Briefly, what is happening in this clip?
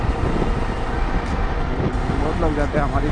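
Wind buffeting on the microphone over a motorcycle's engine and tyre noise, riding steadily at road speed.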